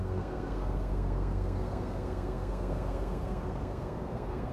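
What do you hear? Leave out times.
City street ambience: a steady low traffic rumble.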